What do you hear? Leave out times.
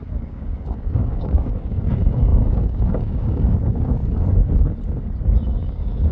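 Wind buffeting the microphone.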